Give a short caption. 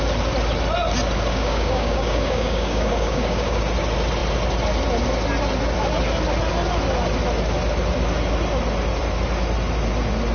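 Diesel engine of a truck-mounted Demag mobile crane running steadily while it holds a suspended metro car, with a low rumble throughout.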